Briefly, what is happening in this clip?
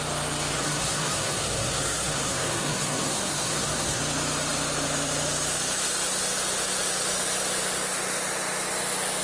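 Wood-Mizer LT40 band sawmill running, its engine steady and the band blade cutting through a pecan log with a hiss.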